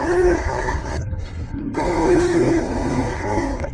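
Baby boy buzzing his lips to imitate a car engine, a pitched 'brrrm' that rises and falls: one ends about a second in, and a longer, steadier one runs from about two seconds in to just before the end. A low steady rumble lies underneath.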